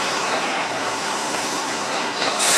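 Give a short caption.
Electric trains running on the station tracks: a steady rumble with scattered clicks of wheels over rail joints.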